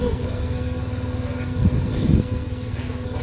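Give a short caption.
Forklift engine running steadily while it holds a car up on its forks.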